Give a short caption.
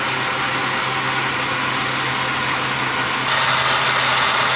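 Food sizzling in a pan on a gas stove.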